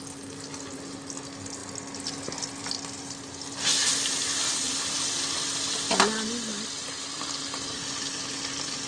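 Vegetable slices frying in hot oil: a crackling sizzle that jumps much louder about three and a half seconds in and then carries on as a steady, loud sizzle. A brief click and short pitched sound come near the middle.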